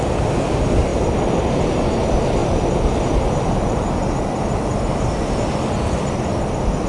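Boeing 777 jet engines: a steady low rumble with a faint high whine above it.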